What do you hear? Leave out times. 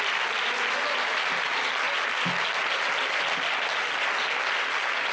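Audience applauding, a steady, even round of clapping.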